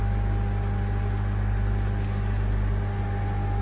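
Steady machine hum, with a low drone and a higher held tone over an even hiss, running unchanged throughout.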